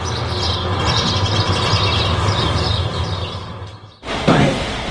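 Field recording of a flock of small birds chirping and squawking in a bush, over a steady low hum. It cuts off suddenly about four seconds in.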